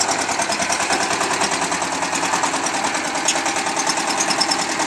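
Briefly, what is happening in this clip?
Single-cylinder diesel engine of a concrete mixer running just after being hand-cranked into life.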